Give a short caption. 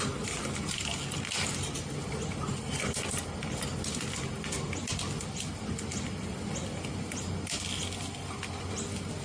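Budgie pecking and cracking seeds from a millet spray: irregular quick, dry clicks, often in short clusters.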